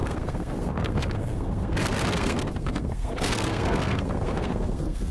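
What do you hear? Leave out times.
Storm wind gusting hard across the microphone at an open truck-cab window.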